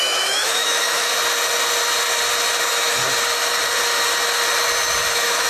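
Cordless SDS-Plus hammer drill switched on and spinning a bit with no load: a whine that rises for under a second, then holds a steady pitch, with no hammering. The bit is being run free to check whether it wobbles, and it runs fairly true.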